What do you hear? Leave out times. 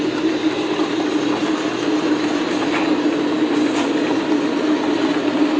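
Model trains running on a layout: a steady hum from the locomotive motors and wheels rolling on the track, with a few faint clicks.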